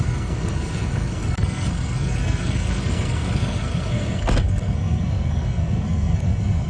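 Steady low rumble of a car driving on the road, with one sharp thump about four seconds in.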